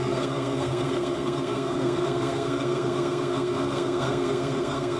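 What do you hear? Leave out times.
Cremation furnace's burner and combustion-air blower running, a steady loud drone with a constant hum over the rush of the flames.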